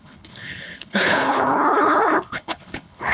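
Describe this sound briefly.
A chicken calling.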